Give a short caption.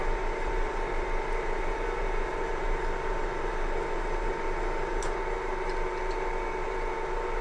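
Metal lathe running steadily under power with its gear train engaged for thread cutting: a steady whine with gear noise and a faint rasp.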